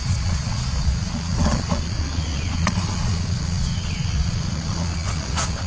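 Steady high chirring of insects, with a low rumble underneath and a few sharp clicks, the clearest about two and a half seconds in and another about five and a half seconds in.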